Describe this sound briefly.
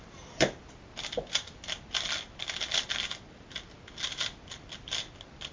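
3x3 speedcube being turned fast by hand: bursts of plastic layers clicking and rattling, broken by short pauses.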